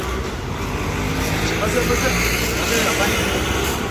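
Street traffic with a motor vehicle's engine running close by, a steady rumble that swells slightly mid-way, under indistinct voices.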